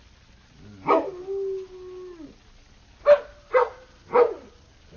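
Dog howling at a passing fire truck's siren: one long held howl about a second in, then four short, sharp barks about half a second apart.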